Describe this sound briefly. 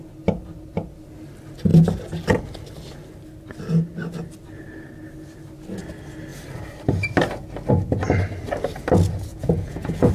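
Gloved hands handling a new plastic coolant reservoir tank and working it onto its hoses: irregular knocks, clicks and rustles of hard plastic, some sharp.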